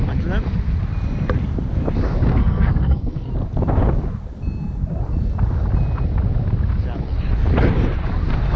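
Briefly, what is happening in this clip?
Wind rushing over the camera microphone in flight under a paraglider.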